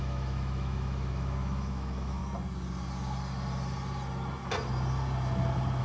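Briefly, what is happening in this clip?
John Deere 160G LC excavator's diesel engine running steadily under load while it digs, swings and dumps topsoil.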